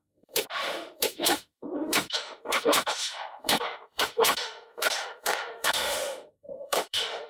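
Small metal magnet balls clicking and clinking in quick sharp snaps as blocks of balls are set down and pulled onto a flat layout of balls, with a brief rattle of balls between clicks, roughly two clicks a second after a short quiet gap at the start.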